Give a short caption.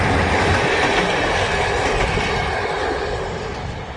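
MÁV class V43 electric locomotive and its passenger coaches rolling past.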